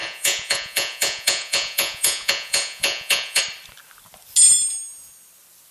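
Repeated metal-on-metal tapping, about three blows a second, as the front axle shaft of a Yamaha Majesty 125 scooter is knocked out with a makeshift striking tool in place of a dead-blow hammer. The blows stop after about four seconds, and a single louder ringing metal clank follows about half a second later.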